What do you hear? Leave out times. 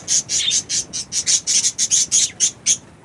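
Budgerigars chirping and squawking.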